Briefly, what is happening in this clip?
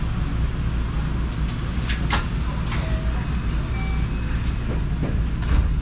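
Interior running sound of a JR West 223 series electric train, heard from its motor car: a steady heavy rumble of wheels on rail with scattered clicks and knocks, carrying the abnormal pounding of a flat-spotted wheel.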